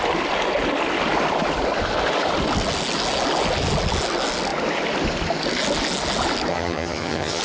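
Shallow river current rushing and lapping, an even wash of water noise.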